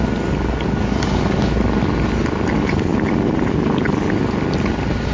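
A cat purring steadily, heard close up, with a few faint small clicks.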